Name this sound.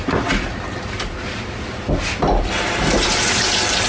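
water tap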